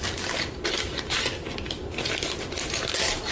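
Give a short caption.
Clear plastic packaging bag of a diamond painting toolkit crinkling as it is handled, a run of soft irregular crackles.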